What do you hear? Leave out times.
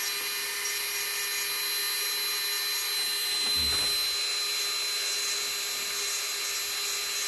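Electric manicure drill running with a fine pointed bit, a steady whine, as it cleans dried cuticle from the nail folds, with light rubbing of the bit on the skin. Under it the fan of a manicure dust collector runs with an even hum.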